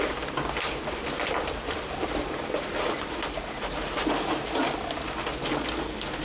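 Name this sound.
hay rustling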